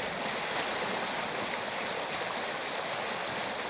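Fast-flowing floodwater rushing, a steady loud wash of water noise with no breaks.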